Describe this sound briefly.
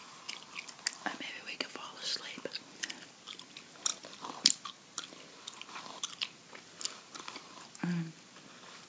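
Bubble gum being chewed close to the microphone.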